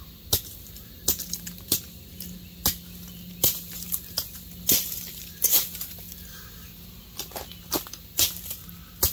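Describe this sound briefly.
Machete blade chopping through brush stems at ground level.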